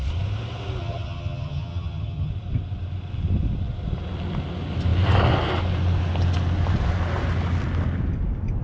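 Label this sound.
car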